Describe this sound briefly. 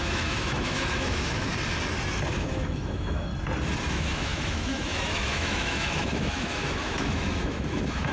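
Freight gondola wagons rolling past on the rails: a steady rumble of steel wheels on track, with scattered clanks and knocks from the running gear.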